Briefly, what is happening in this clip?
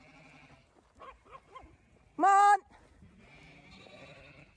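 Zwartbles sheep bleating.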